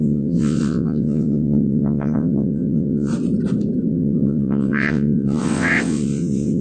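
A duck quacking in three short bursts in the second half, over a steady low rushing noise on the microphone.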